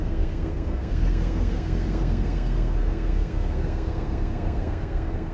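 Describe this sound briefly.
A car driving along.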